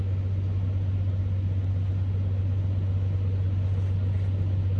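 A vehicle engine idling steadily, a low, even drone that holds the same pitch throughout.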